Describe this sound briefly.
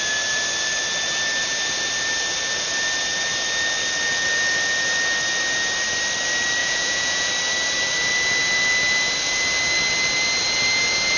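JetJoe 1400 model jet turbine engine running at about three-quarter throttle.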